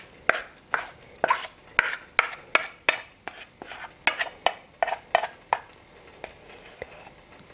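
A spatula scraping thick spaetzle batter out of a bowl, in quick strokes about two or three a second, tapering off after about six seconds.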